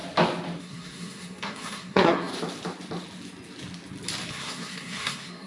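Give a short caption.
Clear plastic bag crinkling and rustling, with a few sharp handling knocks, as a laptop charger adapter and its cable are pulled out of the wrapping.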